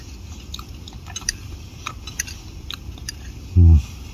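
A person chewing a mouthful of soft haggis and mashed tatties, with faint wet mouth clicks. A short low hum of the voice, like an 'mm', comes near the end.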